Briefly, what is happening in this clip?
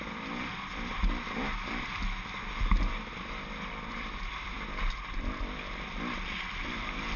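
KTM enduro motorcycle engine running as it is ridden along a rough, muddy trail, with steady wind rumble on the microphone and frequent knocks from bumps in the track.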